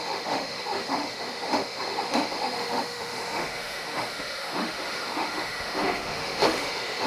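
Two Elektra LBO rotating beacons running, their small electric motors and rotating reflector drives giving a steady whine with uneven clicking a few times a second. One louder click comes near the end.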